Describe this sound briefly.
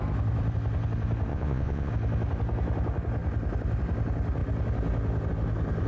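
Helicopter running steadily, a fast even beat of rotor and engine.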